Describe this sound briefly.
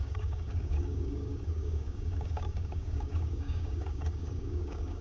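Little owl shifting about in the wood-shaving bedding of a nest box.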